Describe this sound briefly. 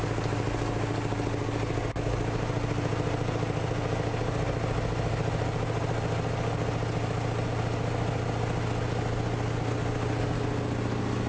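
A lorry's V8 diesel engine running steadily at motorway cruising speed, with road and wind rumble.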